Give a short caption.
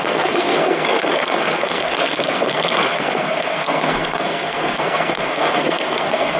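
Shallow creek water running and trickling steadily.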